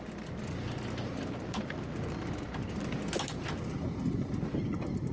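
Steady low rumble of the boat's engine under wind and sea noise, with a few sharp clicks scattered through it.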